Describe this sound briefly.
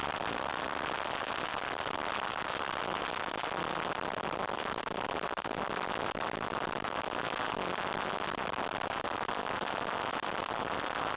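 Off-road vehicle's engine running hard on a dirt track, its revs rising and falling, heard from an onboard camera under a loud, even noise.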